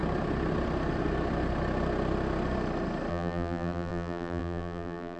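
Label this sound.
road noise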